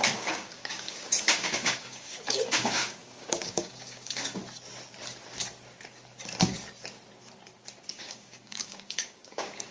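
Children chewing and biting banana fast: soft, irregular mouth noises and small clicks. A single louder thump comes about two-thirds of the way through.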